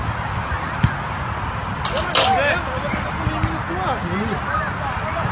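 A football struck sharply just before two and a half seconds in, the loudest sound, with a smaller knock about a second in, over a background of distant shouts and voices from players around the pitch.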